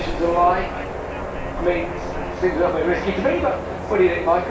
Silverstone Circuit, Towcester, UK - british motorcycle grand prix 2022 ... moto three ...
british motorccyle grand prix 2022 ... moto three qualifying two ... zoom h4n pro integral mics ... on mini tripod ...